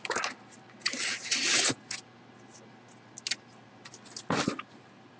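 A cardboard box being handled: a few light clicks, then a scraping rustle lasting about a second, and a short knock near the end.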